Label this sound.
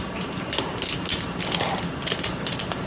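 puzzle cube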